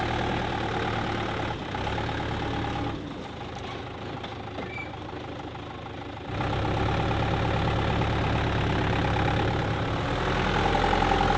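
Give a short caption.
Mitsubishi Canter truck's diesel engine idling steadily after a hard start on flat batteries.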